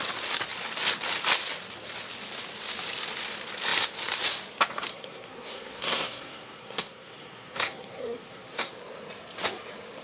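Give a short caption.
Chickens moving about.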